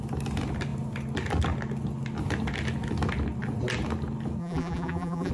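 Hand-cranked rotary drum grater shredding a block of pepper jack cheese: an irregular run of clicks and scraping as the crank turns, over a steady low hum.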